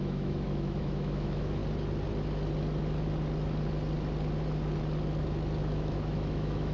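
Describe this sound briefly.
Hummel Ultracruiser's engine droning steadily in flight, heard from the cockpit.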